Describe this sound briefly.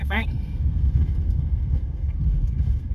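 Steady low rumble of a car driving on a gravel road, heard from inside the cabin.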